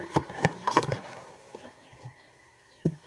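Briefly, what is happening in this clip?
Kitchen knife cutting a watermelon on a wooden cutting board, the blade knocking sharply against the board at irregular moments.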